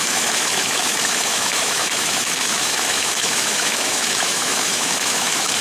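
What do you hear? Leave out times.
Small spring-fed forest brook trickling through grass: a steady, soft rush of running water.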